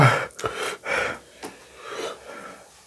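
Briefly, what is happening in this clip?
A person's sharp, wheezy breaths and sniffs from the burn of very spicy food.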